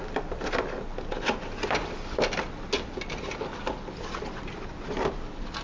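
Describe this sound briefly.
Cardboard box and plastic laptop cooling pad being handled: scattered light taps, scrapes and rustles.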